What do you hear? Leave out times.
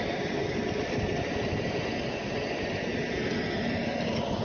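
New Holland tractor working under load, driving a Gaspardo DMR 4000 power harrow through dry soil.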